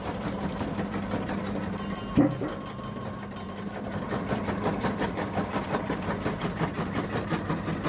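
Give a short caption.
Electric herb chopper with a belt-driven motor running and chopping fed-in cà gai leo (Solanum procumbens) vines, a rapid, even chopping rhythm over a steady motor hum.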